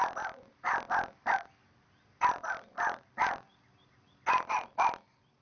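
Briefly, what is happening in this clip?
Maltese dog barking at her own reflection, which she takes for another dog: four quick volleys of three to five sharp, high barks.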